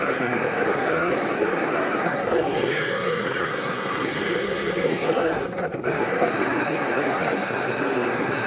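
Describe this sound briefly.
Hand-held propane torch hissing steadily as its flame heats diesel in a tin can.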